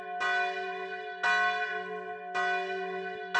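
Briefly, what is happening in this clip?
Church bells in the tower tolling a death knell (glas).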